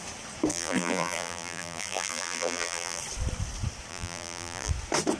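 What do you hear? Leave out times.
Hooked northern pike thrashing and splashing at the water's surface close to the bank, in several short bursts.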